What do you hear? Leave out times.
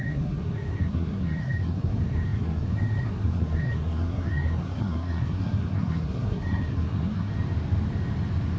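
Terex RH170 front shovel's twin engines running steadily, heard from inside the operator's cab.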